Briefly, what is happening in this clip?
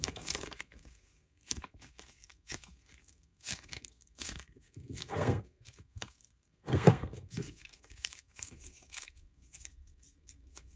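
Slime being squeezed, stretched and pulled apart by hand, making irregular crackling, tearing sounds, with plastic packaging crinkling.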